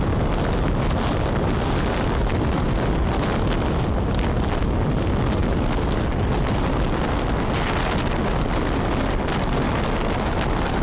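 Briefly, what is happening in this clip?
Loud, steady wind rushing over the microphone of a camera held at the side of a moving car, with the car's road noise beneath.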